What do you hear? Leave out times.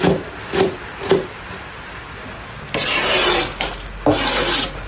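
Knife chopping fresh herbs on a wooden cutting board.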